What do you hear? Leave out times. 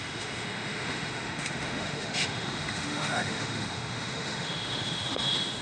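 Outdoor street ambience.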